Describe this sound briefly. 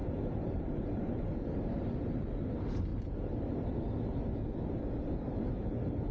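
Steady low rumble of engine and tyres, heard from inside a moving vehicle's cabin.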